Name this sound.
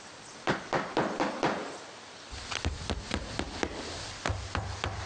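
hammer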